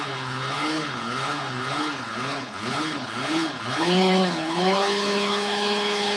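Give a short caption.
ASP .46 two-stroke nitro glow engine running at high speed with its throttle worked by hand.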